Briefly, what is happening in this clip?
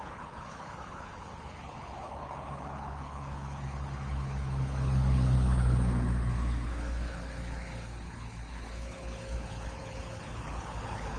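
Road traffic passing by: cars going past one after another, their tyre and engine noise swelling and fading.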